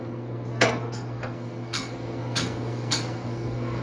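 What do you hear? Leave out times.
Scattered sharp metallic clinks and taps of brake parts and hand tools being handled as a brake caliper is worked on, over a steady low hum.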